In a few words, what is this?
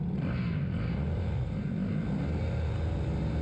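motorcycle engine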